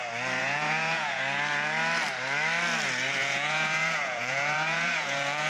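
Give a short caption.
Petrol brush cutter running hard while cutting through tall grass and weeds, its engine pitch rising and falling over and over as the head swings through the growth and takes the load.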